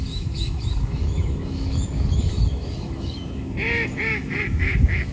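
A goose honking in a quick run of about eight calls, some four a second, in the last two seconds. Before that come faint high chirps, all over a steady low rumble.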